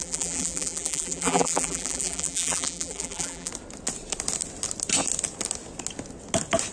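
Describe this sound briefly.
Small wood campfire crackling, with dense irregular pops and a few louder sharp snaps scattered through.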